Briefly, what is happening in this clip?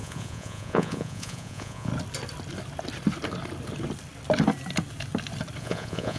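Wooden pestle and metal spoon working chili dipping sauce in a wooden mortar: scraping and stirring with a few sharp knocks against the mortar, and liquid poured in from a bottle. A rooster crows in the background.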